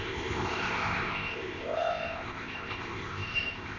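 Reverse alarm on an Isuzu Giga concrete mixer truck sounding a steady series of short high beeps while the truck manoeuvres, over its diesel engine running low. The engine's rumble eases off about one and a half seconds in.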